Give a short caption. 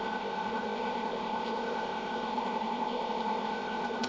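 Hot-air popcorn popper running: its fan motor gives a steady hum with several steady higher tones over the rush of air.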